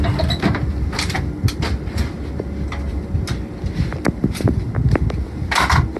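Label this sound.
handling noise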